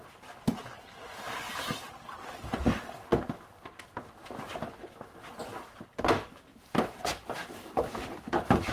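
Rustling and scattered knocks of people getting up and moving about, handling things as they go.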